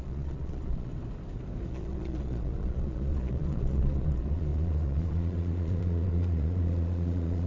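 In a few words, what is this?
car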